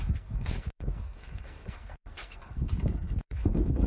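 Footsteps on dirt with the rub and knock of clothing and padded gear against a handheld phone's microphone as a person walks, cut by three brief silent dropouts.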